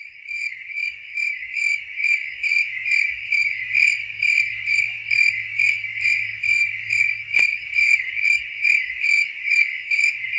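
Insect chirping steadily, a regular string of high chirps a little over two a second, with a faint low hum underneath.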